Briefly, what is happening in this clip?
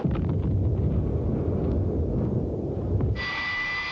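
Aircraft noise in three parts.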